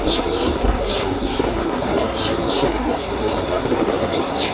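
Small birds chirping, a string of short notes that each slide downward in pitch, over a steady rushing noise.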